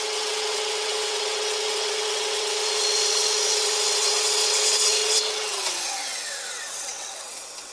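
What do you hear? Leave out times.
A sliding miter saw runs and cuts through a short piece of oak molding.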